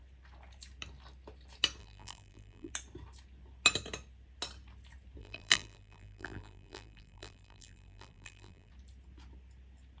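Metal fork and spoon clinking and scraping against a plate while cutting a boiled egg and spooning marinade over rice, in scattered light taps with the loudest clinks about three and a half and five seconds in. A faint steady low hum lies underneath.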